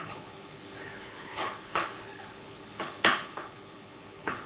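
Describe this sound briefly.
Kitchen knife chopping on a wooden cutting board: about a dozen sharp, irregularly spaced knocks of the blade striking the board.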